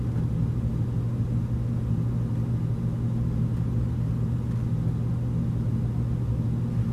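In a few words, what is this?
playing cards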